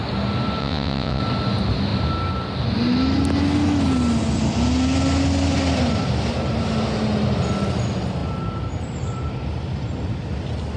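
Railroad crossing warning bell dinging on one high note about once a second, over steady traffic noise. Between about three and seven seconds in, a heavy vehicle's engine grows louder and rises and falls in pitch twice.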